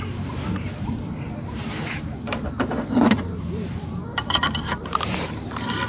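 Crickets chirping steadily, with a cluster of short clicks and knocks in the middle as a detachable gripper handle is clipped onto a small camping frying pan.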